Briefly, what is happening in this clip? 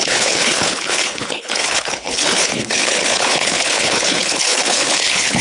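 Plastic snack packets being handled and shuffled: a steady crinkling and crackling of wrappers.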